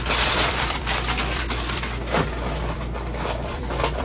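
Aluminum foil being crumpled and crinkled by hand into shape, a dense run of crackles that grows softer after the first second or two, with a few sharper crackles later on.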